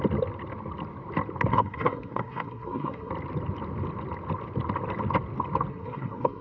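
Whitewater rushing over a river ledge as a steady hiss, with frequent sharp splashes and slaps of water close around a kayak.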